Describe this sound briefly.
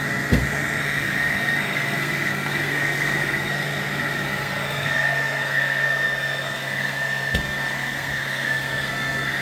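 Electric stand mixer running, kneading flour, salt and hot water into roti dough in a stainless steel bowl: a steady motor hum with a high whine that drops slowly in pitch. Three sharp knocks come through along the way.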